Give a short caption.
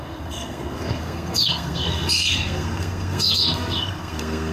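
Birds chirping: short, separate high chirps at irregular intervals, over a low steady hum.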